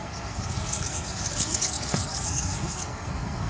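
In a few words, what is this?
insect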